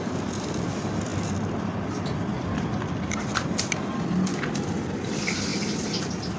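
Granulated sugar being tipped and sprinkled by hand onto cut fruit in a steel bowl: a light crackle with a few sharp clicks about halfway through and a short hiss near the end.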